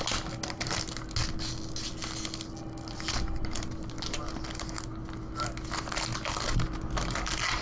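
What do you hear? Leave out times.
Foil wrapper of a 2014 Bowman Draft baseball card pack crinkling and tearing as it is ripped open and the cards are pulled out, in dense irregular crackles.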